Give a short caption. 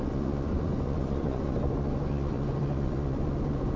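Light helicopter's engine and rotor running steadily while it hover-taxis low over the tarmac, heard from inside the cockpit as a constant drone with a steady low hum.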